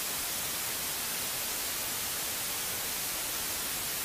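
Steady hiss of analogue television static.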